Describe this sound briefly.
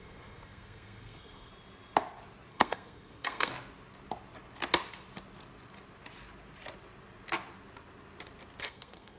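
An M.2 SSD's retail packaging being opened by hand.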